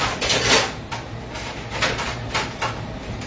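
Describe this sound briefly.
Someone moving things about in a kitchen: a string of scattered knocks and clunks.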